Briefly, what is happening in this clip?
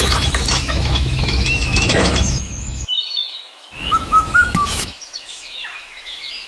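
A small electric motor.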